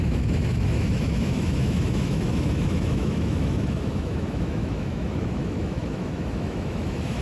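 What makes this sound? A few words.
wind and surf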